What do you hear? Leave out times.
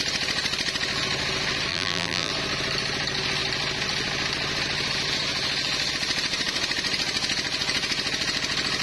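Engine of a home-built mobile sawmill running steadily under load, driving a large circular saw blade that rips waru (sea hibiscus) wood into planks.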